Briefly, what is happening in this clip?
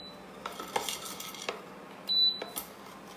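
Metal kitchen utensils clinking and knocking against a frying pan and dishes in separate sharp strikes.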